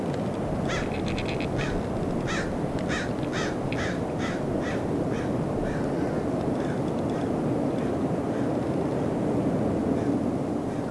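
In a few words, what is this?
crow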